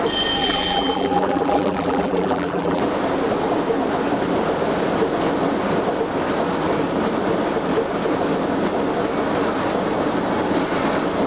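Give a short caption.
Steady running noise inside the cab of a Class 87 25 kV AC electric locomotive at speed: wheels on rail and the locomotive's machinery.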